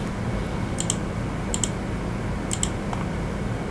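Three faint computer mouse clicks about a second apart, each a quick double tick, over a faint steady low hum.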